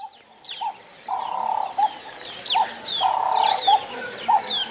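Birds calling: repeated low cooing notes, some held about half a second and others short, mixed with many quick, high, falling chirps from smaller birds.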